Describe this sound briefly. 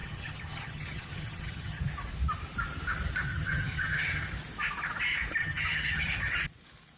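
Wild birds calling.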